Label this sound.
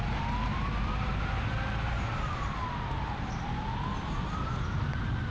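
siren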